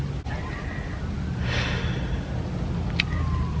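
A woman sighs once, about halfway through, over a steady low hum inside a car's cabin. Near the end there is a faint click and a thin, slowly falling tone.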